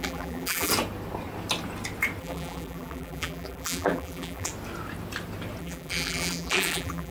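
Close-up eating sounds of fish pepper soup and starch eaten by hand: scattered wet mouth smacks and squishy chewing, with three louder wet smacks about half a second in, near the middle and near the end.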